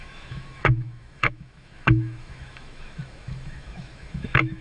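A handful of sharp knocks: three about half a second apart in the first half and two close together near the end, some with a short low ring after them, over a faint low hum.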